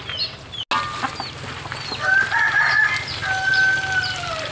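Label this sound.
rooster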